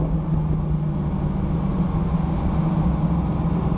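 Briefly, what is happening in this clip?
Sunbeam Tiger's Ford V8 engine running at parade-lap pace, heard from inside the car, with road noise.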